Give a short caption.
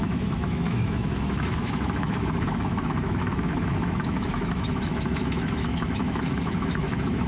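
Excavator diesel engine running steadily, heard from inside the cab while the operator works the joystick controls to grade with the bucket.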